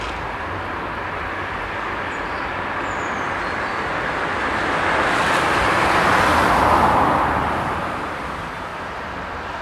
Thomas Lewis Way, Southampton, UK - 034 Traffic, Trains, Birdsong, Rain
3 February 2017